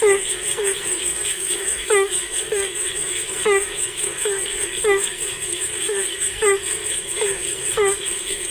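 Night chorus at the water's edge: insects trill steadily and high, while a short call that drops quickly in pitch repeats over and over, a little more than once a second.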